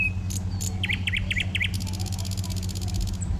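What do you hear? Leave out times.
Birds chirping in the background: a few short calls.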